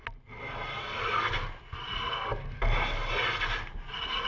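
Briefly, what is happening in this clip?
A metal bench plane cutting shavings off the edge of a wooden board: about a dozen long strokes in a steady rhythm.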